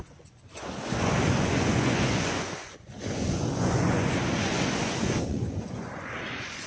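Rushing wind and breaking surf, with wind buffeting the microphone. The noise swells and falls away in gusts, dropping out briefly near the start and again about three seconds in.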